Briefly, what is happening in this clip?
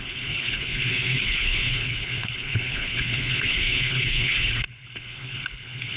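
Skis sliding and scraping on groomed snow under the rush of wind on the microphone during a fast downhill ski run, growing louder as speed builds.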